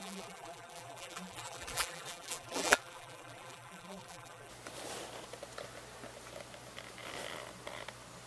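Handling noise: soft rustling swishes and a few sharp clicks, the loudest click about two and a half seconds in.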